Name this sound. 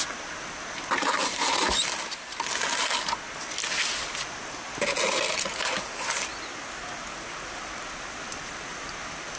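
raking embers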